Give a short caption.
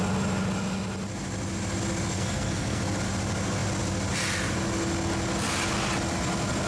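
Union Pacific diesel locomotive passing close by with its engine droning steadily.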